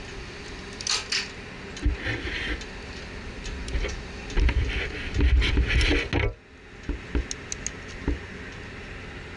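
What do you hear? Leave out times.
Derrickhand climbing a steel drilling-rig derrick ladder: irregular metal clanks, clinks and knocks as hands and boots work the rungs.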